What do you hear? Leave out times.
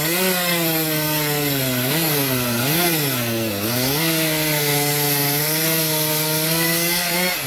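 Stihl MS 241 C two-stroke chainsaw at full throttle cross-cutting a cherry trunk with an unsharpened chain, its pitch sagging and recovering as the bar loads in the cut.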